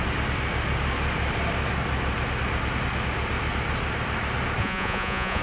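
Cummins diesel engines of a truck-mounted Texoma Taurus auger drilling rig running steadily, powering the rig's hydraulics.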